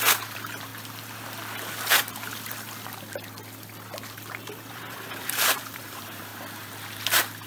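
Water splashing in four short bursts at uneven intervals around a small boat, over a steady low hum.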